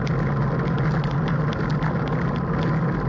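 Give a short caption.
Wind rushing over a bicycle-mounted camera's microphone at about 17–18 mph: a steady low rumble mixed with tyre and road noise, and scattered small clicks and knocks.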